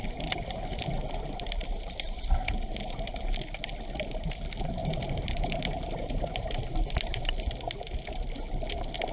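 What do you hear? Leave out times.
Underwater water noise picked up by a diver's pole-mounted camera, a steady wash with scattered clicks, with the scuba regulator's breathing and exhaled bubbles swelling now and then.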